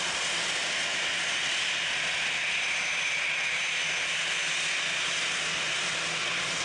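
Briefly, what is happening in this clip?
Airbus A320 jet engines running at taxi power as the airliner rolls along a wet runway, a steady jet whine and hiss.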